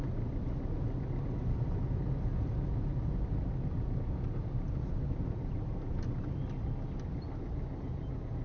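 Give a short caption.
Steady low rumble of a car driving slowly in traffic, heard from inside the car: engine and tyre noise.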